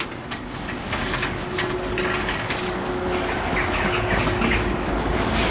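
Handling noise from a handheld camera carried by someone climbing and walking: rustling and scattered small knocks, with a low wind rumble on the microphone that grows toward the end.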